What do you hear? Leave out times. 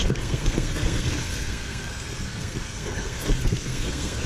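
Commencal Meta AM 29 mountain bike descending a rocky dirt singletrack: tyres rolling and skidding over dirt and stones, with frequent clicks and knocks as the bike rattles over roots and rocks, under steady wind rushing on the microphone.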